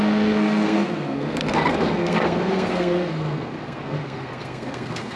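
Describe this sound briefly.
Folk-race car's engine heard from on board, revving hard and dropping back at each gear change several times over.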